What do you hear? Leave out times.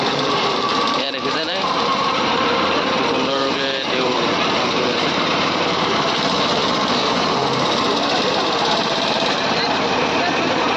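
Small 208cc single-cylinder petrol engine (XR950) running steadily, driving a sugarcane-juice crusher's roller mill, with people talking over it.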